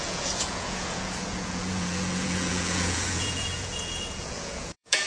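Steady roar of road traffic, with a motor vehicle's engine hum swelling and fading in the middle as it passes. Near the end the sound cuts out for a moment and a sharp knock follows.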